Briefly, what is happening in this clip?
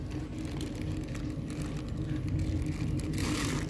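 Crinkled foil sheet over an opened stingless-bee hive rustling faintly as it is handled.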